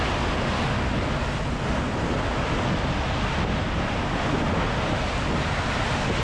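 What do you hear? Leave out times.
Wind buffeting the microphone over choppy lake water rushing and splashing along the side of a moving car ferry.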